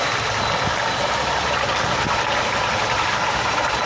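Boat under way: its outboard motor running steadily, with water washing along the hull.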